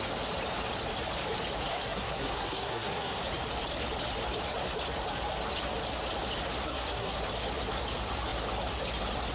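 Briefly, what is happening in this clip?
A small stream flowing, a steady trickling rush of water.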